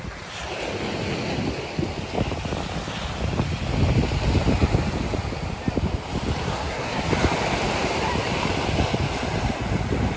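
Sea waves breaking and washing up a pebble shore, swelling and falling, with wind buffeting the microphone.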